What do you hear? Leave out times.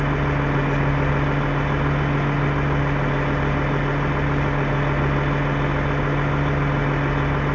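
Heavy diesel engine idling steadily with a regular low pulsing.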